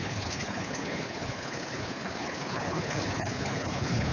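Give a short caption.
Heavy storm rain pouring steadily, with gusting wind in the pine trees; the low rush swells a few times.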